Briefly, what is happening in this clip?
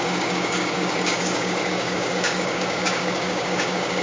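Diesel switcher locomotive's engine running steadily.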